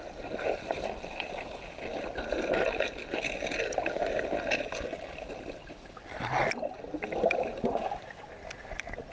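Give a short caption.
Water sloshing and gurgling as heard by a submerged action camera among a swimming dog's paddling legs, muffled, with scattered small clicks.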